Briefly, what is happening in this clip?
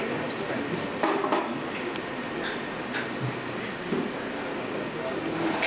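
Knife cutting seasoned peppers on a cutting board, a few light sharp taps over steady room noise with faint indistinct voices.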